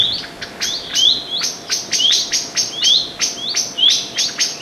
Horní Orlice, Červená Voda, Česká republika - ptáčkové večer